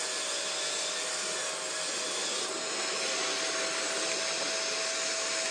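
Kobalt miter saw spinning up with a rising whine just after the start and cutting through 3/4-inch plywood, stopping about two and a half seconds in. Underneath, a Wen 12-gallon dust collector runs with a steady hum and a single steady tone.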